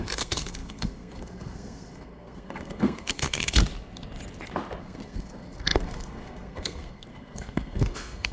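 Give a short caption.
Handling noise: scattered clicks, taps and knocks with short rustles, as small gear is moved about.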